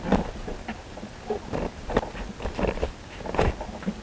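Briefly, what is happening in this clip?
Irregular light clicks, taps and rustles of hands handling a subwoofer's lead wires and frame while threading the leads through.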